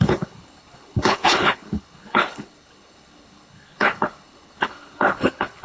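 A cat batting at a string toy and rolling against a cardboard box: irregular clusters of short knocks and scrapes from its paws and body on the cardboard, with a pause about two and a half seconds in.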